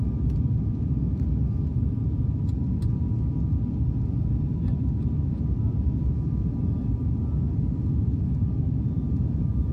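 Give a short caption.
Steady low roar of an airliner cabin in flight, engine and airflow noise heard at a window seat, with a faint steady whine over it.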